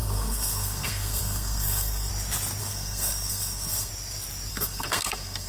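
Crickets chirring steadily over a low, steady rumble, with a quick cluster of sharp knocks about four and a half seconds in.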